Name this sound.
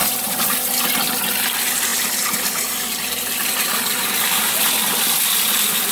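water jet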